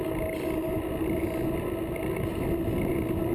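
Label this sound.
wind noise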